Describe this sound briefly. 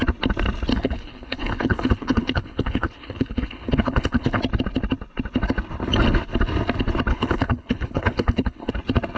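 Mountain bike rattling over a dirt trail, picked up by a handlebar-mounted camera: a dense, unbroken stream of knocks and rattles from the frame, chain and tyres on the bumps.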